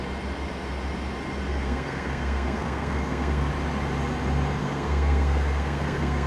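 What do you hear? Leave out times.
Diesel train engines running in the station, a steady low rumble with a low engine drone.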